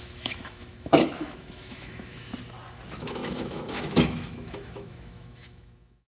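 Metal clunks and rattles of a zero-turn mower's controls being worked by hand: a sharp clunk about a second in, a rattling shuffle, then another loud clunk about four seconds in as a hand lever beside the seat is moved.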